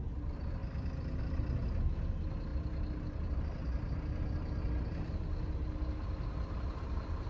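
Bharat Benz 2523 lorry's diesel engine running steadily at low road speed, heard from inside the cab as a deep, even drone.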